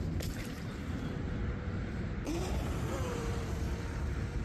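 Brushless motor of a small electric RC mono boat whining up in pitch about two and a half seconds in, then holding a steady whine as the boat runs on the water. A sharp knock comes shortly after the start.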